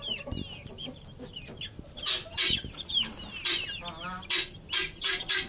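Chicks peeping over and over in short falling chirps. A run of short, louder sounds comes in the middle.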